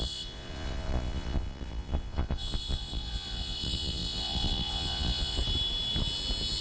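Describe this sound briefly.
Street traffic heard from a moving vehicle: motorcycle and car engines with a steady low rumble of wind on the microphone.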